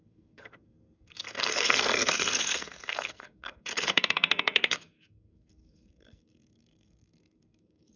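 A balloon filled with blue slime mixture squeezed empty through its neck, air and liquid spurting out: a loud spluttering hiss for about two seconds, then a fast rattling sputter that stops about halfway through.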